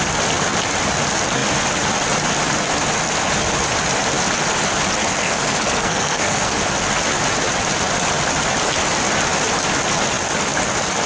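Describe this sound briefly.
Steady rain falling on a pond's surface: an even hiss of many drops, with no letup.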